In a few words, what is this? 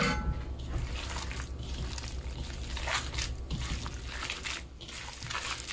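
meat mixing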